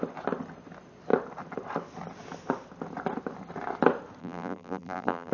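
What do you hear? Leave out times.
Rottweiler puppy gnawing a knuckle bone: a continuous run of sharp clicks and crunches of teeth on bone.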